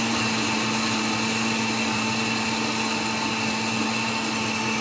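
Countertop blender switched on and running steadily, grinding guajillo chiles, garlic and cumin into a red salsa: a steady motor hum under a loud whirring rush.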